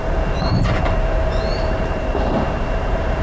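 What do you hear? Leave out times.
Padel balls being struck with paddles and bouncing: a handful of sharp, scattered knocks.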